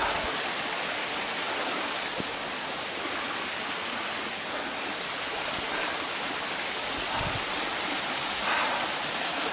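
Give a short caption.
Mountain stream running over rocks: a steady rush of water.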